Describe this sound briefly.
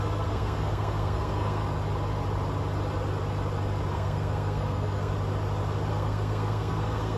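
Steady drone of a single-engine light aircraft's piston engine and propeller heard from inside the cabin: an even low hum with air noise over it.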